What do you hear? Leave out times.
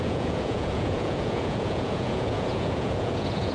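Steady rush of fast-flowing river water.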